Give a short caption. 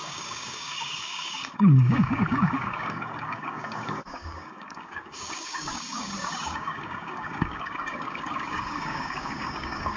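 Scuba regulator breathing heard underwater through a camera housing.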